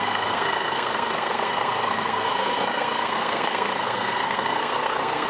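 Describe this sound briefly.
Hydraulic rock drill on the boom of a Sandvik DL321 underground drill rig, drilling into rock: a steady, loud percussive rattle with a high whine running through it.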